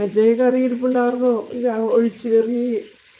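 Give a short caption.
A voice singing a slow tune in long held notes, some wavering in pitch, in phrases broken by short pauses.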